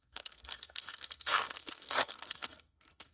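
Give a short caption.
Foil wrapper of a Bowman baseball card pack being torn open by hand, with a dense crackle of tearing and crinkling foil.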